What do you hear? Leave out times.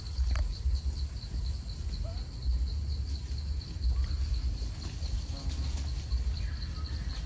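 Insects trilling steadily at a high pitch, a fast even pulsing, over a low rumble, with scattered short clicks and a few brief squeaky chirps.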